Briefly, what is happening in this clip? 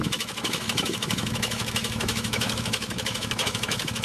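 BOSS TGS 600 tailgate salt spreader running behind a slowly moving GMC Sierra pickup: a steady low hum from the truck's engine and the spinner, over a dense patter of fine ticks as rock salt is flung onto the pavement.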